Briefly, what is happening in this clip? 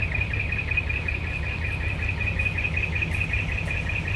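Large truck's diesel engine idling with a steady low rumble, and a steady high-pitched trilling whir running over it.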